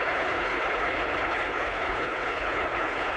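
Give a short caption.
Double-deck passenger train crossing a concrete railway viaduct.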